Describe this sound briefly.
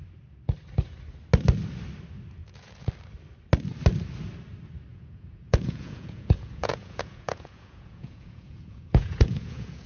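Aerial fireworks shells bursting overhead in quick succession.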